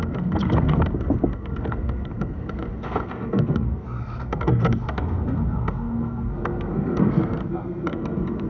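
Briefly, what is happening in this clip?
Electric commuter train running, heard from inside the front car.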